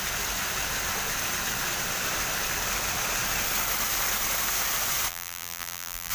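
A car's tyres pushing through shallow floodwater: a steady rushing swish of spray and wash that grows a little louder, then dies down near the end.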